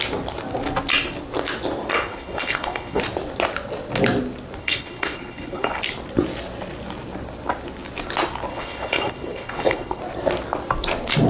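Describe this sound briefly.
Close-miked chewing and biting of food: irregular wet mouth clicks, smacks and small crunches.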